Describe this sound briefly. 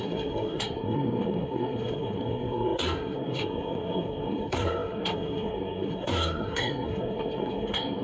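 Hammers striking a red-hot steel blade on an anvil as it is forged by hand, sledgehammer blows alternating with a hand hammer, each strike ringing.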